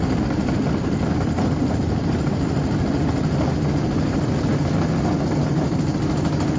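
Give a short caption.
Railcart's small engine running steadily as the cart rolls along the rails.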